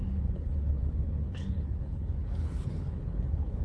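Steady low road rumble inside the cabin of a moving car, picked up by a phone's microphone, with a brief faint sound about one and a half seconds in.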